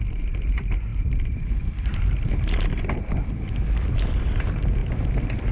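Two-dog dryland scooter rolling fast over a dirt trail strewn with leaves and twigs, pulled by the dog team. It makes a steady low rumble with scattered clicks and rattles.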